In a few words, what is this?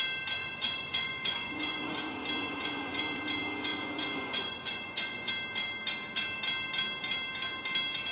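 crossing bell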